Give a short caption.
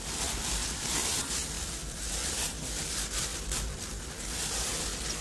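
Clothes being pushed by hand into the drum of a coin-operated tumble dryer: fabric rustling and rubbing in repeated swells, over a steady low hum.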